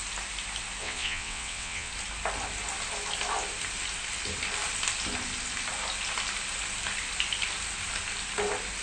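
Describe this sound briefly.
Chopped onion frying in hot oil in a pan: a steady crackling sizzle, stirred with a wooden spoon that now and then clicks against the pan.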